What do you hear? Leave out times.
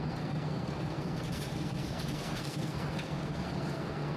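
Scania L94UB single-deck bus engine heard from inside the saloon, working hard under load.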